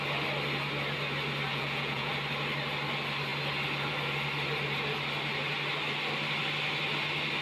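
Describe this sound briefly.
Large band sawmill sawing through a trembesi (rain tree) log: a loud, steady hiss of the blade cutting the wood over a constant low hum from the machine.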